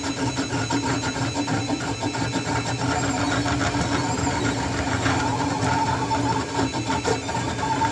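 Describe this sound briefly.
Printrbot Simple Metal 3D printer mid-print, its stepper motors whining and ticking through rapid short moves as the nozzle traces small round parts. The whine shifts in pitch as the moves change, over a steady hum.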